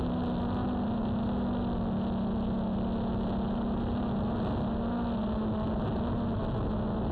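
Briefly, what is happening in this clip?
Blade camera drone's motors and propellers running in flight, heard close on its own camera: a loud, steady buzz that wavers slightly in pitch as it manoeuvres.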